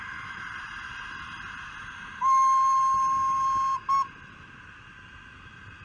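Model train's warning toot: one long toot of about a second and a half, then a short one, over the steady whir of the model train running.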